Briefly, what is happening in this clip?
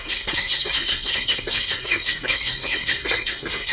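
Peregrine falcons calling at the nest box.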